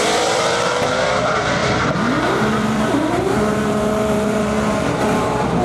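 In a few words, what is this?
race car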